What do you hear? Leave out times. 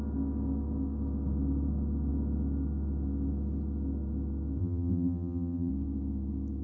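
A 32-inch Paiste Symphonic gong ringing in a continuous, sustained wash. It is struck softly again several times, each stroke swelling the deep hum.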